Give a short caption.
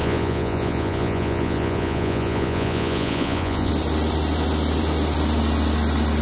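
An engine idling steadily.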